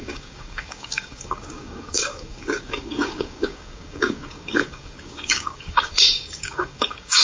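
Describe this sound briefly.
Close-up, faint mouth sounds of someone chewing fried ripe plantain and bean stew: scattered wet clicks and smacks.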